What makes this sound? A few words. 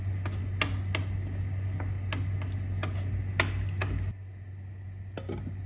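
cooking pot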